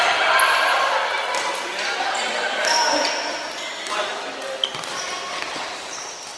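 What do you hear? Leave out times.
Futsal play in a large, echoing sports hall: players' voices calling out, sharp ball kicks and bounces, and short high squeaks of shoes on the wooden floor.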